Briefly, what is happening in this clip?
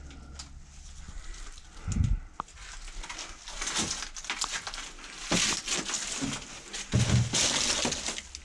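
Footsteps crunching and scuffing over debris, in irregular bursts with the odd sharp click.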